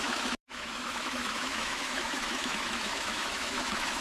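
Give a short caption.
Water running and trickling at a stone spring basin: a steady rushing hiss.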